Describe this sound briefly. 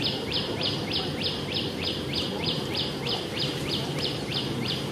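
A bird calling.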